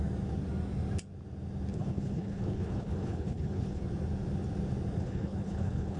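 Steady cabin hum inside a Boeing 767-432ER airliner during pushback, the mix of air conditioning and aircraft machinery. A sharp click about a second in, after which the hum drops away and climbs back within about a second.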